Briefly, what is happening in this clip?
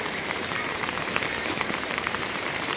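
Heavy rain falling steadily, a dense patter of drops.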